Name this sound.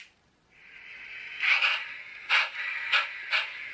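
model locomotive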